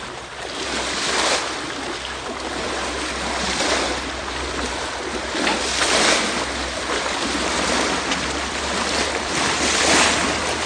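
Steady rushing noise of a shallow river, with wind on the microphone; the noise swells every second or two.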